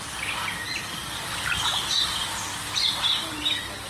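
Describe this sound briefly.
Several birds chirping and trilling over a faint steady outdoor hiss, with short high calls and a few brief lower whistled notes.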